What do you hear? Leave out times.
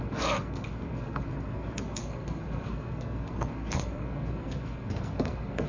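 Small handling noises: scattered light clicks and brief rustles as things are moved about by hand.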